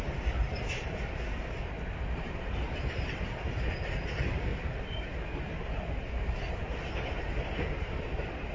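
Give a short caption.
A double-stack intermodal freight train rolling past: a steady low rumble of steel wheels on rail, with faint scattered clicks.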